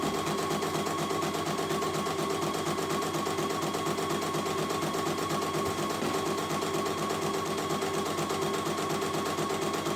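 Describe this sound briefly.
CNY E900 computerized embroidery machine stitching a design, its needle striking in a fast, even rhythm over a steady tone from the machine.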